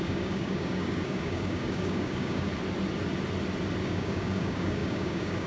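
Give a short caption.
Kitchen extractor fan running with a steady low hum.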